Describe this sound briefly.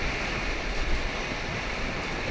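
Whitewater rushing and churning around an inflatable raft, a steady rush of water, with wind buffeting the microphone as a low rumble underneath.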